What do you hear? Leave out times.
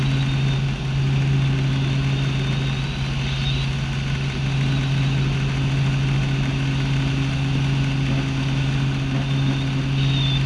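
Light helicopter in flight, heard from inside the cockpit: the engine and rotors make a steady, even drone with a strong low hum and a thin high whine.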